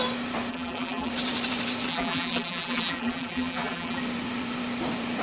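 Body filler on a car's rear quarter panel being hand-sanded, abrasive rubbing over the putty. The rubbing is loudest for about two seconds from one and a half seconds in. A steady mechanical hum runs underneath.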